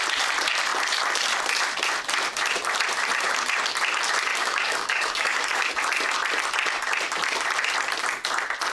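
A small group of people applauding, steady clapping that dies away near the end.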